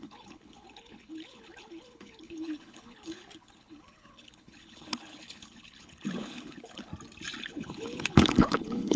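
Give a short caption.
Muffled underwater sound in a swimming pool: bubbling and gurgling water stirred by a swimmer's kicks, with faint muffled voices.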